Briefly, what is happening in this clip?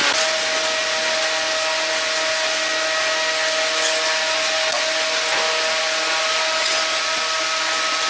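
Steady hum of a machine or fan running in a workshop, with a few light taps as the pine boards are handled.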